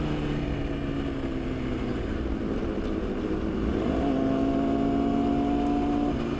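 Motorcycle engine running on the move, with wind rushing over the microphone. The engine note eases slowly downward, then rises about three and a half seconds in and holds steady.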